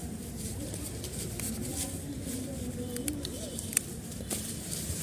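Brinjal plant leaves and stems being handled while a long eggplant is picked: soft rustling and a few sharp clicks about three to four and a half seconds in. Quiet background throughout.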